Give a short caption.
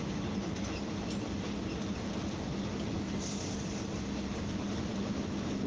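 Steady running noise inside a diesel locomotive's cab with the side door open: the engine drones and the wheels roll on the rails.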